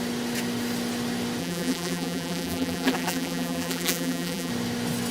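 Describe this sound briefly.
A steady low hum fills the background, with faint light clicks and scrapes of a metal fork on a foam plate.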